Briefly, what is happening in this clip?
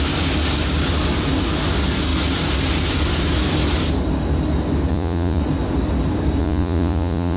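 Air spray gun hissing in bursts, one per pass as the trigger is pulled to lay on clearcoat: a short blip.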